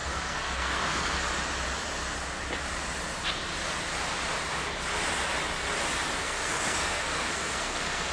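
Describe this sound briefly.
Soft-wash spray gun shooting a steady hissing stream of cleaning solution onto vinyl siding to treat lichen.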